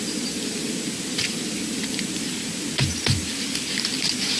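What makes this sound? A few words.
battery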